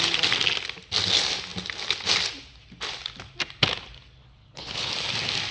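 Plastic snack wrappers crinkling and rustling as bags are handled and packed into wicker baskets, in several stretches, with a few sharp clicks in a short lull past the middle.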